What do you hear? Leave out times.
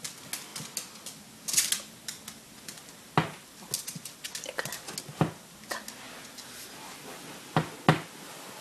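Yorkshire terrier's claws clicking and tapping on a hardwood floor in an irregular patter.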